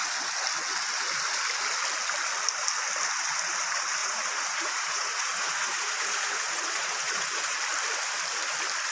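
Swollen, muddy stream after heavy rain, rushing steadily over rocks.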